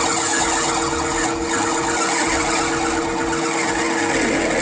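Metal-turning centre lathe running steadily, its motor and gearing giving two steady tones over a constant hiss, as a left-hand tool faces off the end of a spinning brass bar.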